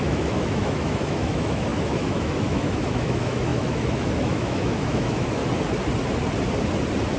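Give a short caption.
Steady rushing of a shallow river running over rocks.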